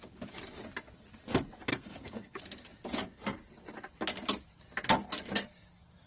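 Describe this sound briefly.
Irregular clanks, knocks and rattles of a Jeep Grand Cherokee WJ's cable-type window regulator, with its metal track, cables and motor, being handled and worked out through the opening in the door's inner shell.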